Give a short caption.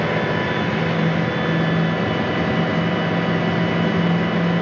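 Class 55 Deltic locomotive's Napier Deltic two-stroke opposed-piston diesel engines running steadily, heard from inside the driver's cab: a loud drone of several held tones that drift slightly in pitch.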